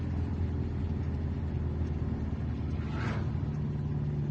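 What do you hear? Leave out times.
Peugeot XD3 four-cylinder diesel engine of a Peugeot 404 pickup running steadily at road speed, heard from inside the cab with tyre and road noise. Its note shifts a little in pitch, and there is a single sharp click late on.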